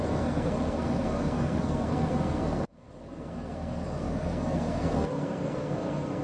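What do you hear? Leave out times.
Heavy crane diesel engines running steadily.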